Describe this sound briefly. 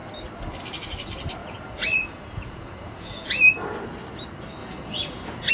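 European goldfinches calling with short, sharp call notes that sweep steeply upward, about ten at irregular intervals, a few much louder than the rest.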